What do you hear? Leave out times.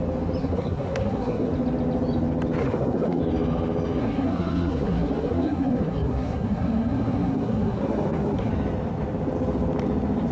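A steady low mechanical hum, like an engine running at a constant speed, with a few faint clicks and knocks scattered through it.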